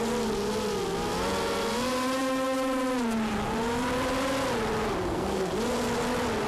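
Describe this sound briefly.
Four Cobra 2204 2300KV brushless motors on a small FPV racing quadcopter whining, the pitch rising and falling with the throttle.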